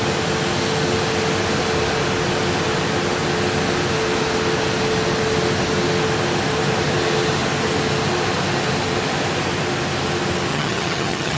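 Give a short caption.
Boeing 737-8 MAX jet engines running at taxi idle: a steady engine rush with a held hum in two tones.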